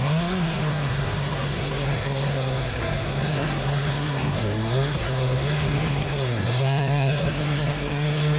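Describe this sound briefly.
Echo CS 590 59.8 cc two-stroke chainsaw.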